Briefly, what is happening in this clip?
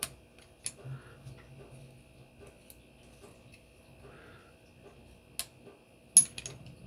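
Small flathead screwdriver turning tiny steel screws into a scope mount on a revolver: scattered light metal clicks and ticks.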